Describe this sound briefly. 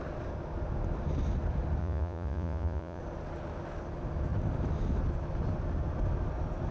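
Honda Forza 350 scooter's single-cylinder engine running at road speed, with wind buffeting the microphone.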